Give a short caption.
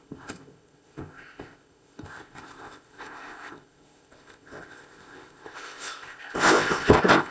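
Cardboard and polystyrene foam packaging scraping and rubbing as a foam-packed plasma cutter is handled in its cardboard shipping carton.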